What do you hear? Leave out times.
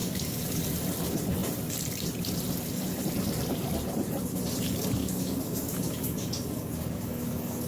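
Shower running behind a closed curtain: a steady spray of water.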